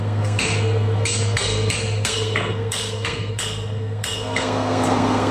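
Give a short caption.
A hammer striking welded steel shear studs over and over.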